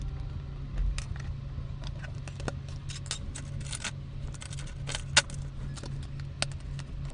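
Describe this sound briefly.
Plastic snap-fit clips of an Acer Aspire Switch 10 tablet's back cover clicking and popping loose, one after another at irregular intervals, as a plastic spudger pries round the edge.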